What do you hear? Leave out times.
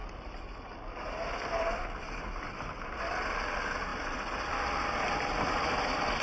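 Electric drivetrain of a Traxxas TRX-4 scale RC crawler, a Hobbywing Quicrun Fusion brushless motor and gearbox, whining as it drives over dirt, with small clicks and rattles.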